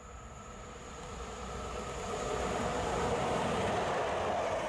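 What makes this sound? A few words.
electric train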